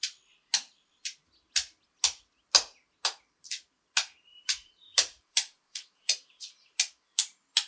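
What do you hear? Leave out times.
Stone pestle pounding green chillies in a stone mortar.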